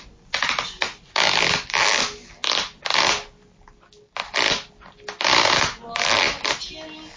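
A series of about a dozen short, loud scraping sounds, each lasting under half a second, with brief gaps between them.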